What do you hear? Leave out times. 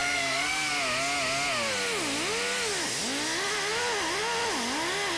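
Pneumatic die grinder running hard, a steady whine whose pitch sags and recovers again and again as the tool bears on rust inside a cast-iron trunk guide bore.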